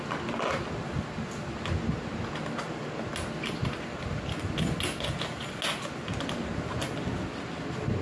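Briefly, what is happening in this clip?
Irregular small clicks and taps of hard plastic as a switch is handled and pressed into a motorcycle's plastic body panel, a few sharper clicks standing out among them.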